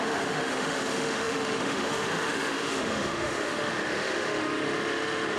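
Two monster truck engines running hard under load as the trucks pull against each other in a tug-of-war, with tires spinning. A steady, dense engine noise.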